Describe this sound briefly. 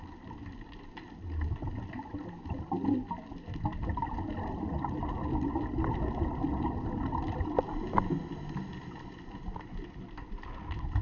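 Scuba diver's breathing through a regulator, heard underwater.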